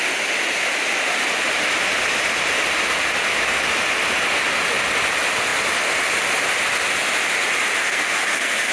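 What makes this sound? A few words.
waterfall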